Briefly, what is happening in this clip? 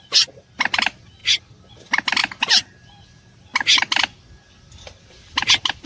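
Bird-lure recording of mixed mandar (moorhen) and berkik (snipe) calls.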